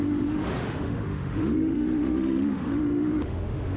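Motocross bike engine running under throttle, its revs rising and falling several times, over a steady rush of noise.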